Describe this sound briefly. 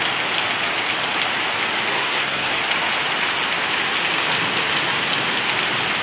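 Heavy rain falling steadily on the street and trees.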